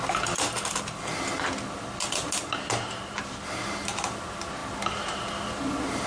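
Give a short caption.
Light clicks and taps of small machine screws and nuts being threaded into the corner holes of a circuit board by hand, with the board knocking lightly on the table.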